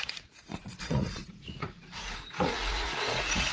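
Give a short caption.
Knocks and clatter as a spring-loaded cylinder hone is fitted into a snowmobile engine cylinder.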